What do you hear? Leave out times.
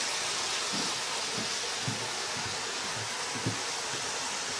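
Model trains running round a layout: a steady whirring hiss of motors and wheels on the track.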